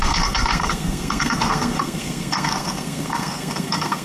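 Light metal clicking and rattling as a gear puller is screwed by hand onto a gear's threads, coming in short bursts of quick clicks about once a second.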